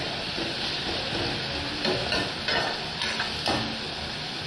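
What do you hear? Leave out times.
Curry masala of onion, tomato and ground cumin sizzling in a pan while a spoon stirs it, with frequent clicks and scrapes of the spoon against the pan.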